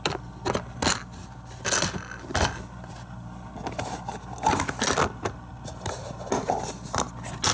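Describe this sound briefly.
Hard plastic toy playset parts clicking and knocking as they are handled, including the hinged dunk-tank lids being flipped open.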